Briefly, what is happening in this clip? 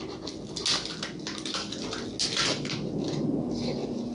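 Plastic cling film crackling and crinkling as fingers pick at the roll to find and peel back its loose edge: irregular small crackles.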